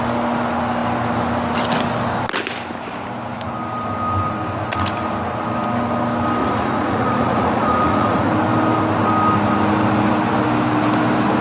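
Steady outdoor background hum, broken by two sharp cracks: a loud one about two and a half seconds in and a smaller one about five seconds in.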